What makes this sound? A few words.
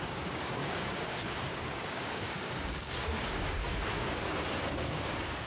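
ocean waves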